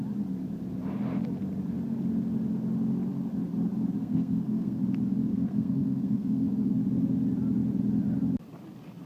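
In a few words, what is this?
engine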